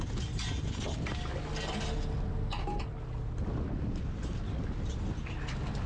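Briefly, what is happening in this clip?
Wind buffeting the microphone over the steady drone of a fishing boat's engine and the wash of choppy water along the hull, with scattered short clicks and knocks.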